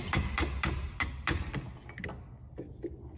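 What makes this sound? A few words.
hammer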